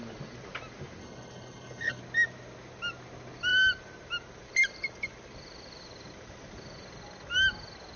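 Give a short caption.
Steady high-pitched insect drone with scattered short bird chirps.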